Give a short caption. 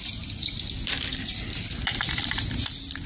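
AA batteries clinking against each other and clicking into the plastic battery compartment of a toy train engine, as they are fitted by hand. Sharp clicks come at irregular moments, over a low steady background noise.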